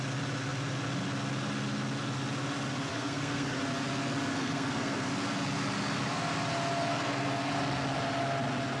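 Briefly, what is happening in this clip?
Heavy diesel engine of a large off-road haul dump truck running with a steady low drone.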